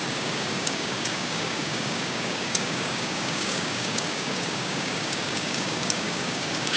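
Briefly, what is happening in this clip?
Steady low hiss with a few faint, scattered clicks of a computer mouse and keyboard as text is selected and pasted.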